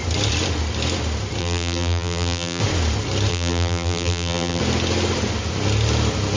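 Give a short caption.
1998 Dodge Dakota engine running with its serpentine belt and accessory pulleys turning, freshly fitted with a new water pump and being run to check that the belt runs true.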